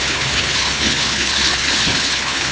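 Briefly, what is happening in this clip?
Automatic bag-on-valve aerosol filling and crimping line running: a steady low machine hum under a constant, even hiss.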